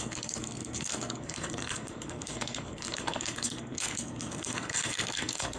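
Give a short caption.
Foil wrapper of a Pokémon trading card booster pack crinkling as it is torn open by hand.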